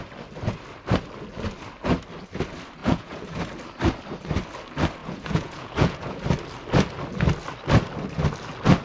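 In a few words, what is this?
butter churn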